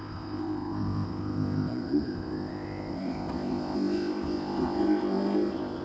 Sound effects > Vehicles
Tram's sound 5
city, field-recording, tram